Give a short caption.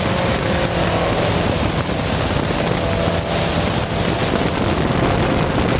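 Vintage open sports car at racing speed, recorded on board: its engine running hard under heavy wind rush, the engine note climbing slowly and dropping back at a couple of gear changes.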